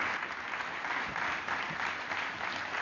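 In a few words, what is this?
applause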